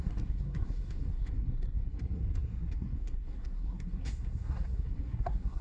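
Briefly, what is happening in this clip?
Car interior noise from a slowly driven car: a steady, heavy low rumble of engine and road, with faint voices talking at times.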